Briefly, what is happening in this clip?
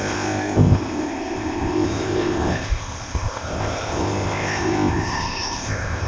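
Dirt bike engine revving hard and easing off over and over, its pitch climbing and dropping as the bike rides a motocross track.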